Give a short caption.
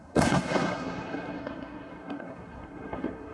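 Homemade firework shell fired from its mortar with a sharp bang.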